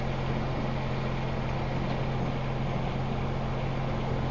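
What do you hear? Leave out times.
SBB Re 460 electric locomotive approaching slowly: a steady low electric hum over an even rumble.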